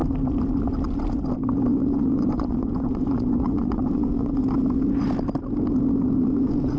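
Ride noise from a camera carried on a moving bicycle: a steady rumble of tyres and wind with many small rattling clicks, dipping briefly twice in the second half.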